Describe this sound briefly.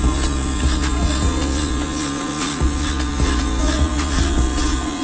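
Cordless hair clipper running with a steady buzz, fitted with a half (1/16-inch) guard with its taper lever open, cutting hair as it is drawn up the back of the head to blend a fade.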